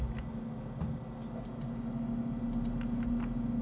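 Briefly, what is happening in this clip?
Computer mouse and keyboard clicking as bones are selected and posed in Blender: a dozen or so scattered clicks, several in quick pairs, over a steady low hum.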